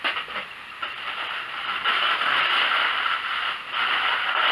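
Plastic packing wrap rustling as it is pulled off a beer bottle from a cardboard box, with one light knock just after the start.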